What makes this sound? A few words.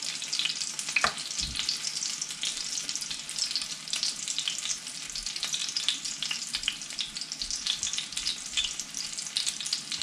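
frying fish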